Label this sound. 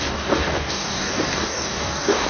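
footsteps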